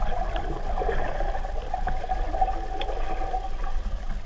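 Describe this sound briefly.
Muffled underwater sound picked up by a submerged camera.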